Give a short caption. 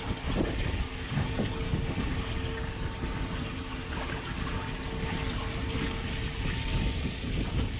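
Wind rumbling on the microphone aboard a fishing boat, over a steady motor hum.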